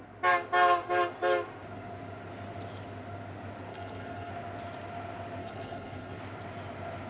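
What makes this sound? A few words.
freight train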